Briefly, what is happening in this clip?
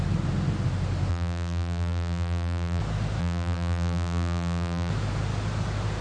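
Tractor diesel engine running steadily, heard at a distance, under a steady rushing hiss.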